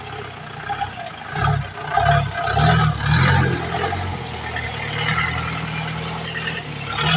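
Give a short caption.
Mahindra jeep's engine pulling up a rocky forest track.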